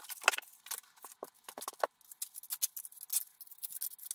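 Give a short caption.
A small hand tool scraping and scratching at a lime-plastered stone wall in quick, irregular strokes, with a few louder scrapes.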